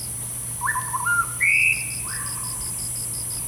Hualong Ln., 埔里鎮桃米里 - Bird calls
Bird sounds, Dogs barking
Zoom H2n MS+XY